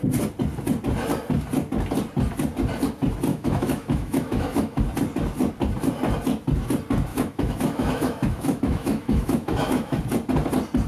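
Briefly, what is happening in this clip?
A person exercising hard.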